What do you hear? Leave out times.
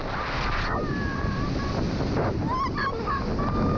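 Wind buffeting an action camera's microphone as the wearer swings at speed through a canyon, with a person's long held yells over it.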